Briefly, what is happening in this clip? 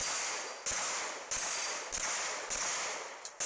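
Rifle shots in a string of about a dozen, each loud crack echoing and dying away.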